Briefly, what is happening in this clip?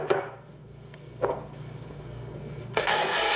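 The cut rim of a green glass bottle being ground in circles on plate glass with wet silicon carbide grit.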